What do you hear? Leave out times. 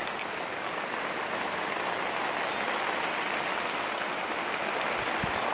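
Steady rain pattering on a tent, heard from inside it, with a few sharper drop ticks now and then.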